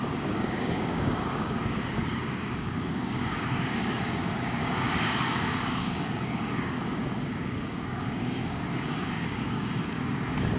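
Deutz-Fahr Topliner 4065 HTS combine harvester running steadily under load as it threshes spring barley, while its unloading auger empties grain into a trailer alongside.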